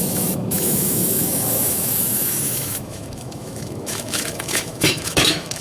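An aerosol can of starting fluid hisses steadily for about three seconds, with one short break near the start, as it is sprayed into a tire on its steel rim to fill it with flammable vapour for seating the bead. About four and a half seconds in come two sharp knocks as the wheel is laid down flat on the asphalt.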